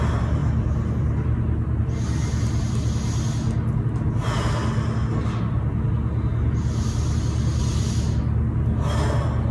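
A man taking slow, deep breaths in and out, each breath an audible rush of air lasting a second or so, with short pauses between. A steady low hum runs underneath.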